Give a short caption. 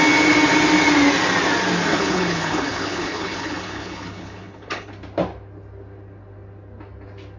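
Electric stand mixer beating a creamed butter-and-sugar cake mixture.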